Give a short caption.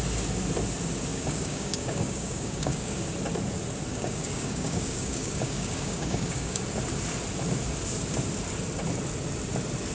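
Car driving on a wet road in rain, heard inside the cabin: a steady low rumble of engine and tyres with rain noise over it.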